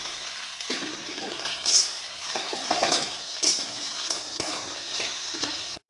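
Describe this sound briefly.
Sizzling in a frying pan as Maggi noodles are stirred into fried prawns, corn and spring onion in sauce, with a spoon scraping and knocking against the pan now and then.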